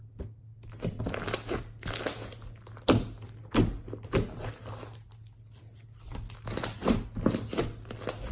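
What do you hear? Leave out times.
Hands kneading, poking and folding glossy slime mixed with foam beads and glitter: irregular sticky pops, clicks and crackles.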